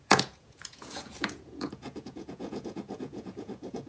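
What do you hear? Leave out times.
A few sharp clicks as pens are put down and picked up.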